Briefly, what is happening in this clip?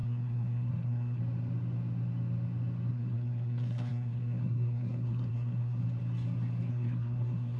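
Demolition excavator's diesel engine running steadily with a deep, unchanging drone.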